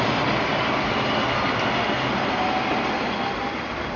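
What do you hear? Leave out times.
Retro-style streetcar (Kumamoto City Tram car 101) running past on its rails.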